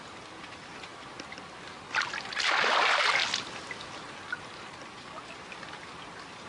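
Piraputanga fish leaping at a banana peel dangled over the river and splashing back into the water, one loud splash about two and a half seconds in, over a faint steady sound of running water.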